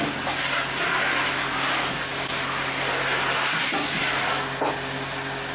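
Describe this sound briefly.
Loaves and a wooden peel being worked at the mouth of a brick wood-fired bread oven.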